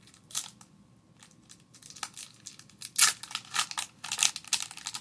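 Wrapper of a 2019-20 O-Pee-Chee hockey card pack being torn open and crinkled: a short tear about half a second in, then a busier run of tearing and crinkling from about three seconds in.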